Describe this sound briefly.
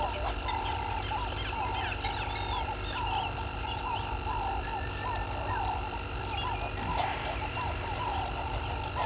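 A dense chorus of wild bird calls: many overlapping short chattering calls that carry on throughout.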